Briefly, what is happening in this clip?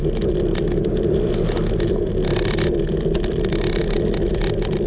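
Wind rushing over a camera on a road bike moving at about 40 km/h, with the tyres clattering over brick paving.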